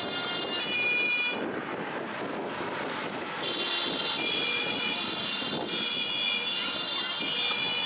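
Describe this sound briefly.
Emergency vehicle two-tone siren, the German Martinshorn, alternating between a high and a low note at a steady rate.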